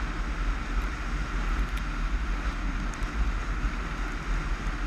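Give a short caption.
Motorcycle riding along a gravel road: the engine runs steadily under heavy wind buffeting on the camera microphone.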